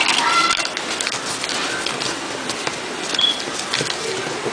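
Origami paper being folded and creased by hand: soft crinkles and small crackles of the sheet, busiest in the first second, then scattered light ticks.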